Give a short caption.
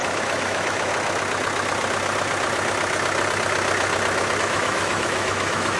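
Vehicle engines running steadily as a camouflaged Ford Transit van and a Toyota Land Cruiser pull slowly away in convoy.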